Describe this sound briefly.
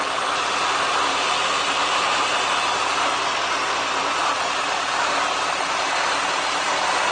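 Kubota ARN460 combine harvester's diesel engine running steadily.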